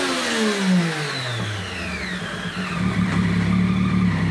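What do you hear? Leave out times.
Triumph Daytona 675R three-cylinder engine through a Scorpion full exhaust with the cat removed, rear wheel spinning free on a paddock stand.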